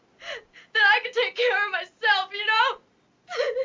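A woman crying hard, sobbing in several wavering, breaking bursts of voice with short gaps between them.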